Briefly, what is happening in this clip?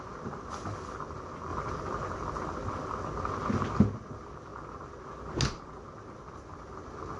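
Kitchen work at the counter: irregular knocks and clatter of utensils and dishes, some in quick little clusters, over a steady faint hum.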